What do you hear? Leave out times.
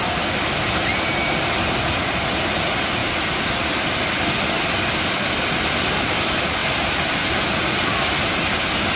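Kerala fireworks tower (kambam) alight, its many spark fountains burning at once with a loud, steady rushing hiss.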